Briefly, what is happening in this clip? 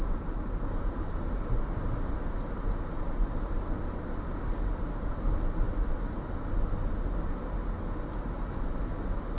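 Steady low rumble of a car's engine and tyres heard from inside the cabin while driving slowly along a street, picked up by a dashcam microphone.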